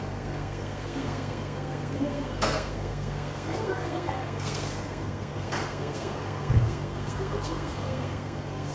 Kiikla Shop, Kiikla Estonia
sounds captured inside the local shop. recorded during the field work excursion for the Estonian National Museum.